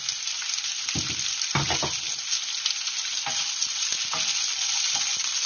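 Sliced onions sizzling in hot oil in a nonstick wok while a wooden spoon stirs them, with a scatter of light knocks and scrapes as the spoon hits the pan.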